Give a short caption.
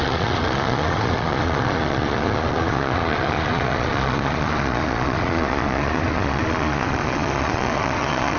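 Airbus A320 airliner's jet engines running on the runway: a steady rushing noise with a low rumble underneath.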